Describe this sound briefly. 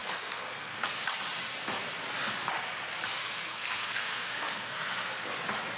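Ice hockey play: skate blades scraping the ice as a steady hiss, with repeated sharp clacks and thumps of sticks, puck and players against the boards.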